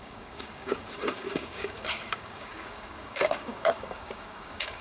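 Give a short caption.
Wet handling of freshwater mussels: scattered clicks and taps with short squelching sounds, a few sharper knocks among them.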